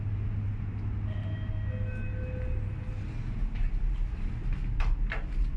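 Otis Gen2 lift arriving and opening: over a steady low hum, a short chime of several overlapping tones sounds about a second in, followed by the sliding landing doors and a few sharp clicks and knocks near the end.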